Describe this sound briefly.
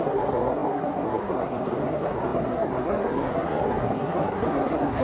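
Sea surf washing and breaking over the rocks of a reef-lined shore, a steady rush of water, with wind on the microphone.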